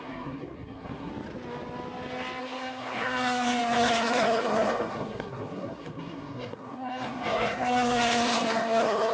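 Sports cars passing at speed on a race circuit, one after another: high-revving engine notes swell loud about two and a half to three and a half seconds in and again near the end, where the second drops away sharply.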